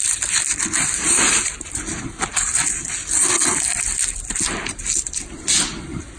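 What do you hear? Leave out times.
Irregular rustling, crunching and sharp clicks of wooden poles and cord being handled while a fire tripod is put together.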